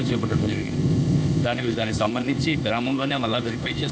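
A man speaking into press microphones, over a steady low rumble like an engine running.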